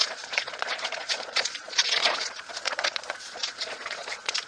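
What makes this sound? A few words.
plastic bag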